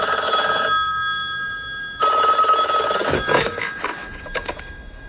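A telephone bell ringing twice, each ring about a second long, followed by a few faint clicks.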